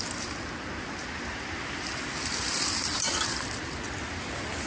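Dry leaf litter crackling and rustling as a gloved hand moves pieces of aluminium aircraft wreckage, with a brief tap a little past halfway.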